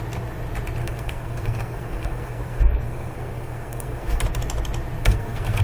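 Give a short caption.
Computer keyboard being typed on in irregular, scattered keystrokes, with a low steady hum beneath.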